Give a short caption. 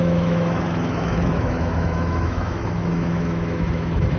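Toro ProStripe 560 walk-behind rotary mower's petrol engine running steadily at cutting speed while mowing grass, growing a little louder and softer as the mower goes back and forth across the lawn.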